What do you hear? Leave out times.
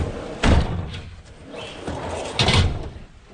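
Rummaging through a steel rolling tool chest: drawers sliding and banging shut and hand tools clattering, a string of sharp knocks and clanks.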